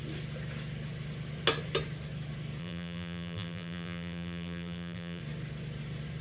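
An egg knocked twice against the rim of a stainless-steel mixing bowl to crack it: two sharp taps about a third of a second apart, about one and a half seconds in, over a steady low hum.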